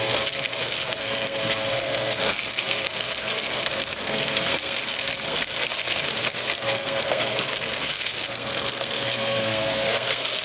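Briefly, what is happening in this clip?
Upright vacuum cleaner running on carpet with a steady motor whine, sucking up crunchy confetti-like debris that crackles and rattles through the clear tube.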